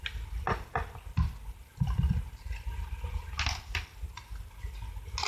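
Scattered light clicks and taps of craft supplies being handled and set down on a desk, including a glue bottle, with a soft low thump about one and a half seconds in.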